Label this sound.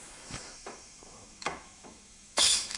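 water pump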